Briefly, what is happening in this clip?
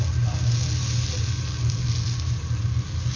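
Vegetables frying on a hot teppanyaki iron griddle over a steady low rumble.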